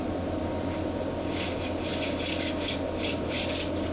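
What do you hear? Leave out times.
A deck of playing cards being shuffled and bridged.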